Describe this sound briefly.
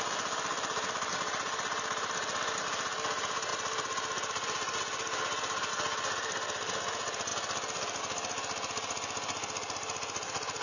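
VST 130 DI power tiller's single-cylinder diesel engine running steadily under load, knocking as the tiller works the soil.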